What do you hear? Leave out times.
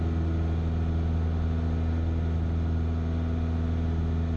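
A Cessna 172's engine and propeller heard from inside the cabin in flight: a loud, steady drone with an even pitch and no change in power.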